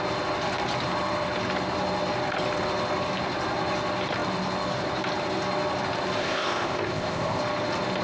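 Commercial dough mixer running steadily, its dough hook kneading bread dough in a stainless-steel bowl, with a constant motor hum and whine. Irregular sharp clicks and knocks sound through it as the dough turns, with a short louder rush about six seconds in.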